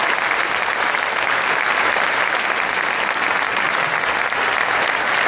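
A large seated audience applauding, many hands clapping in a dense, steady patter.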